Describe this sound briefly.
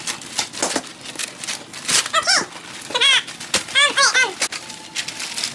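Wrapping paper crinkling and rustling as presents are wrapped, with scissors snipping through paper.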